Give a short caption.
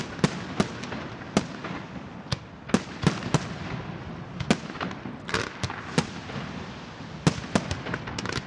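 Aerial fireworks display (a Valencian castillo).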